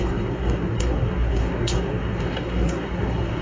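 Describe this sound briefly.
Scattered light plastic clicks and taps, about seven or eight spread unevenly, as Beyblade parts and launcher are handled, over a steady low hum.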